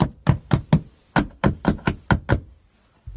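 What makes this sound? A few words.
hammer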